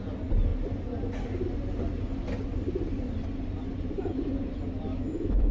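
Domestic pigeons cooing, a steady run of low rolling coos. Two brief low thumps, one about half a second in and one near the end.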